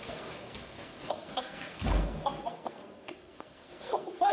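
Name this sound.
laughter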